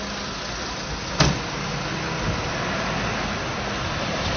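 Steady street ambience with a low traffic rumble, broken by a single sharp knock about one and a half seconds in.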